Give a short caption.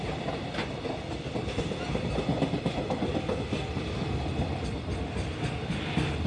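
A long freight train of container flat wagons rolling past at close range. Its wheels clatter over the rail joints in a steady clickety-clack, with a few sharp clanks.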